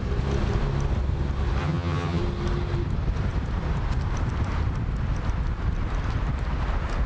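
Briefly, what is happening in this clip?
Footsteps of someone walking on pavement, with a heavy low rumble and clicks from a handheld camera stabiliser being carried along by its top bar.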